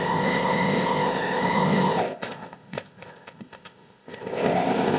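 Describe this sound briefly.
Electric household sewing machine stitching, its motor whine climbing to speed.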